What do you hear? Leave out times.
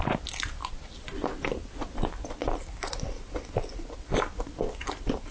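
Close-miked eating sounds: a person biting and chewing desserts, heard as a dense, irregular run of sharp clicks and mouth smacks.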